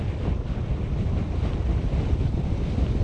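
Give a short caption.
Pickup truck driving across lake ice while towing an ice house, its engine humming steadily with road noise from the tyres and wind buffeting the exterior-mounted microphone.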